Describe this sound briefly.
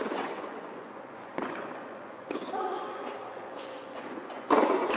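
A tennis rally on a hard court: five sharp pops of racket strikes and ball bounces, each trailing a long echo under the covered court's metal roof.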